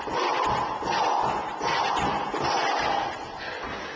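Sneakers landing and scuffing on a concrete garage floor during jump training: four rhythmic bursts about three-quarters of a second apart.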